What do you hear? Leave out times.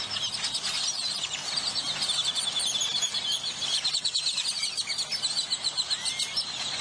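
A large flock of great-tailed grackles calling all at once: a dense, continuous chorus of high squeaky chatter and rising whistles, with a faint low hum of the moving car beneath.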